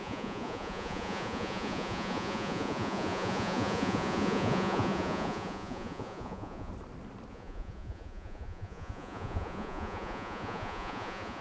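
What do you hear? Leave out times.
Surf washing onto a beach.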